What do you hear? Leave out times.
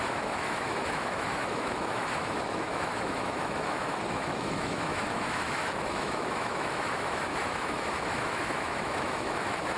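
Steady loud rush of airflow and a powered electric motor and propeller, heard through the onboard GoPro Hero2 of a Skywalker 1900 FPV plane in flight. The sound holds even throughout, with no clear engine pitch standing out of the rush.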